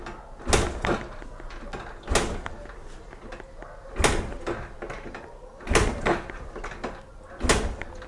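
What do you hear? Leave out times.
A motorcycle engine being kicked over again and again with its kick-starter for a compression test: spark plug out, compression gauge in the plug hole, the engine turning over without firing.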